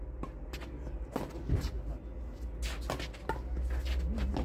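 Badminton rackets hitting a shuttlecock during a doubles rally: a string of sharp smacks at irregular intervals, roughly half a second to a second apart, over a steady low hum.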